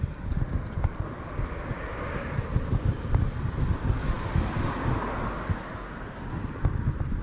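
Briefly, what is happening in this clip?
Wind buffeting the microphone of a body-worn camera during a walk, a steady low rumble.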